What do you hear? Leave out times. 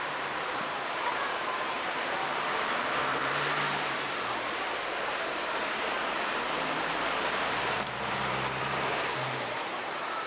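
Steady road-traffic noise from cars on a boulevard.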